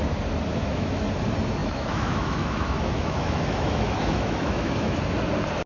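Busy city street ambience: steady road traffic noise that cuts off suddenly near the end.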